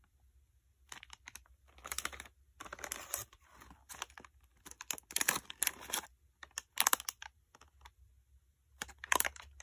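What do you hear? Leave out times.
Plastic snack wrappers crinkling and rustling in irregular bursts as sealed packets are picked up, handled and set down.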